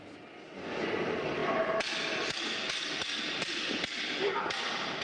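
Practice poles clashing in a fast rehearsed sword fight: a run of sharp clacks, irregular at two or three a second, over a steady hiss.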